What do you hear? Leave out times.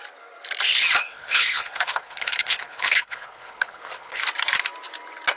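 Corded power drill driving exterior decking screws into wooden deck boards in several short bursts, with clicks and knocks of the boards and spacers being handled in between.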